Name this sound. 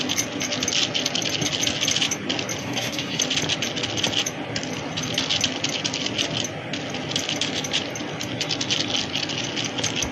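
plastic sheet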